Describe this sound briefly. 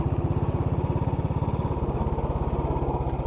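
Royal Enfield Classic 500's single-cylinder engine running steadily while the motorcycle is ridden.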